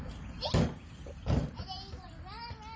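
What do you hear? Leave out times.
A basketball coming down on the concrete driveway after a shot.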